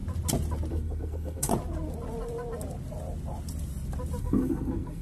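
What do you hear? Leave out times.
Small axe chopping wood: a dozen or so sharp, irregular strikes.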